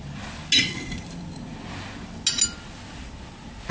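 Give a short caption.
Fork and knife clinking and scraping on a plate while cutting a fried onion ring, in scattered short bursts with the loudest clink late on.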